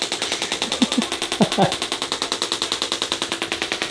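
Radial shockwave therapy applicator firing a fast, even train of clicks against the body. A short laugh or grunt from the patient comes about one and a half seconds in.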